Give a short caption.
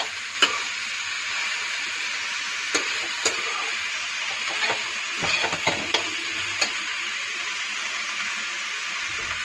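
Chopped vegetables sizzling in hot oil in a kadai as they are sautéed together, with a spatula stirring and scraping them, its steady hiss broken by frequent short clicks against the pan.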